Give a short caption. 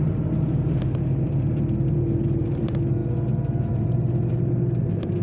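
MAZ 103 city bus's diesel engine running while under way, heard from inside the passenger cabin: a steady low drone with road noise and a few light rattling clicks.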